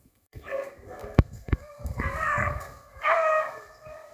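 A pack of beagles baying on a rabbit's track, several drawn-out bays rising and falling. About a second in come two sharp cracks in quick succession.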